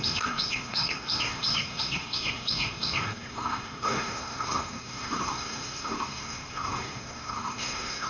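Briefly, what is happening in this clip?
Birds calling.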